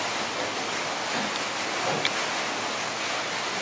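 Steady, even hiss of background noise, with faint rustling of a paper tissue being wiped across a stainless steel tabletop and a small tick a little after two seconds in.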